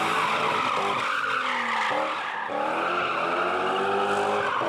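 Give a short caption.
BMW 530 rally car driven hard on a paved stage. The engine revs up and drops back again and again through the turns, and the tyres squeal as the car slides.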